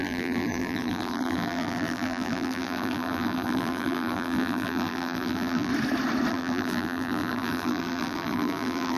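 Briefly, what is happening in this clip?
Pond water rushing down a 12-inch overflow drain pipe through its canary-cage trash guard.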